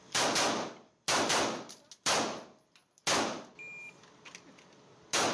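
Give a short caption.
9mm pistol shots on an indoor range.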